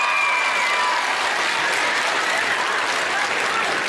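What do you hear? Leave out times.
Audience and cheerleaders clapping in a large hall.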